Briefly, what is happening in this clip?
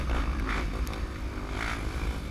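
Dirt bike engine revving up and easing off over and over while riding a rough dirt trail, with wind buffeting a helmet-mounted microphone and scattered knocks and rattles from the bumps.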